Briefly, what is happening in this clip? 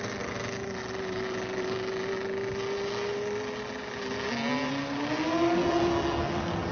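270-class micro sprint cars' single-cylinder motorcycle engines running at high revs.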